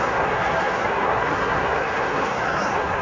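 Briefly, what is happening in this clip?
Diesel-hauled freight train receding into the distance: a steady, even noise of the locomotive and wagons, easing only slightly.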